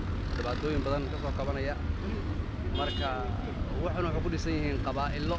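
A man speaking, interviewed outdoors, over a steady low rumble of street noise. About two and a half seconds in, a brief high-pitched tone sounds over the voice.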